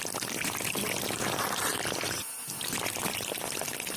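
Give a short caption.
Water pouring and splashing from a small homemade pump's outlet pipe into a clay pot.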